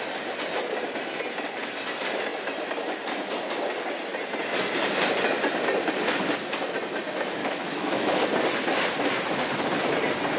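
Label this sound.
freight train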